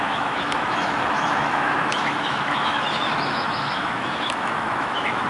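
Steady outdoor background hiss with faint, short chirps of small birds scattered through it, most of them around the middle.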